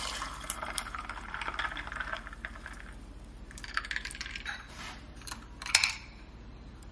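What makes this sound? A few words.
coffee machine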